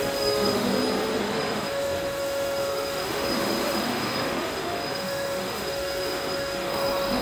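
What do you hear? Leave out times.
Dyson DC04 upright vacuum cleaner running while vacuuming carpet: a steady rush of air under a constant motor whine.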